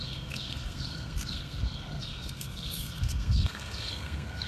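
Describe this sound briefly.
Small birds chirping in quick, repeated short notes over a steady low background rumble.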